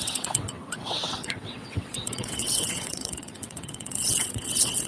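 Spinning fishing reel ticking rapidly, in a short spell at the start and a longer one from about two seconds in.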